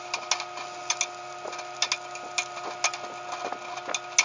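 Irregular sharp clicks and crackles from Brussels sprouts on a metal baking sheet under the oven broiler as they are turned with a knife and tongs, over a steady hum with a few held tones.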